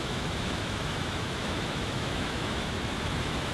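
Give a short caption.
Nairn Falls crashing through a narrow rock gorge: a loud, steady rush of falling white water.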